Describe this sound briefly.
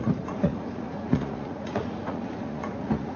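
A spatula knocking and scraping against a metal saucepan as rice for risotto is stirred, with irregular sharp taps over a steady kitchen hiss.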